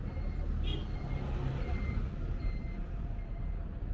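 Street traffic: vehicle engines running with a steady low rumble, and a short hiss about a second in.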